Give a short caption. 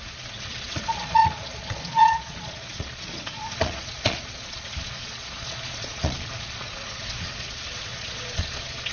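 Salt fish, onions and sweet peppers frying in a frying pan with a steady sizzle.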